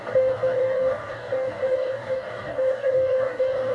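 Morse code (CW) signal received on a Heathkit HR-10B vacuum-tube receiver on the 40-meter band. A single beeping tone is keyed on and off in dots and dashes over steady band hiss, played through an external speaker.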